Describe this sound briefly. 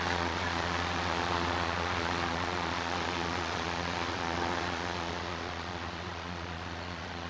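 Ocean surf breaking and washing up a sandy beach.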